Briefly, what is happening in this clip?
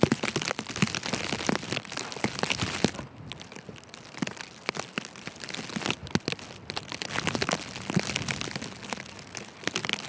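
Footsteps crunching in deep, fresh snow: a steady walking pace of soft crunches and squeaks, with snowfall and wind hissing over the microphone.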